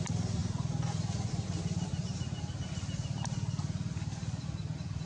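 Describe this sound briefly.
A motor engine running steadily with a low hum, slowly growing fainter.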